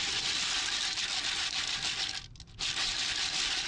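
Bitanga snail shells clattering against each other in a metal pot as they are stirred by hand, a steady rattling that breaks off briefly about halfway through.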